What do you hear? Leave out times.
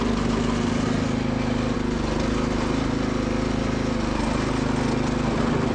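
Sears Suburban SS12 garden tractor's engine running at a steady speed.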